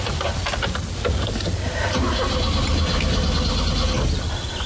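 Car engine being cranked by its starter motor for about two seconds without catching, with sharp clicks and knocks before and after: the car won't start.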